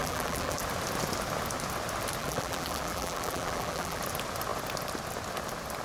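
Steady rain with scattered drops, the sound slowly fading toward the end.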